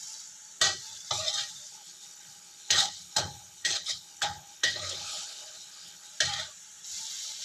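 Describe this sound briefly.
Greens stir-frying in a wok with a steady sizzle.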